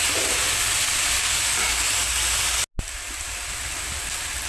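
Onion, tomato, ginger and green chilli frying in ghee in a steel kadhai, giving a steady sizzle as a wooden spatula stirs them: the masala being roasted until the tomato softens. About two and a half seconds in, the sound drops out for an instant, then the sizzle carries on a little quieter.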